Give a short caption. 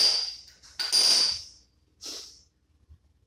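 Metal-on-metal clanks from the front hub assembly as it is being taken apart.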